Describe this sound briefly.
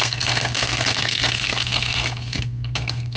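Clear plastic sleeve crinkling as it is pulled open and a bundle of paper die cuts is slid out of it. The crinkling comes in spells.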